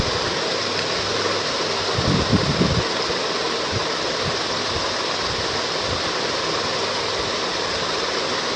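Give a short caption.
Steady hissing background noise.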